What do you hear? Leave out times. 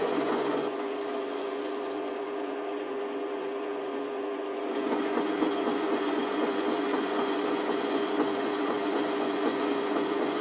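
Small Chinese metal lathe running with a steady whine from its motor and drive, while the tool cuts the spinning workpiece.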